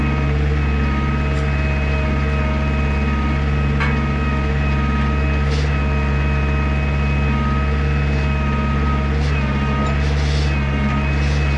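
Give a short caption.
Skid steer engine running steadily at a constant speed, with a few faint knocks now and then.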